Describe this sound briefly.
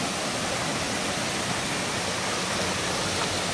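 Small rocky forest stream flowing, a steady even rush of water.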